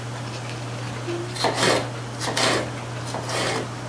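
Chef's knife cutting a red pepper on a wooden cutting board: a few separate slicing strokes, irregularly about a second apart, over a low steady hum.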